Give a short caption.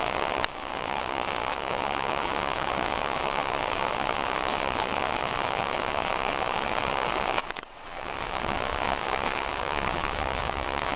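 River water rushing over stones: a loud, steady rush of flowing water that breaks off briefly a few times.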